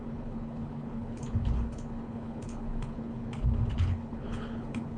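Computer keyboard keys tapped now and then, a scattered handful of faint clicks, as Blender shortcuts are keyed in. A steady low hum sits underneath.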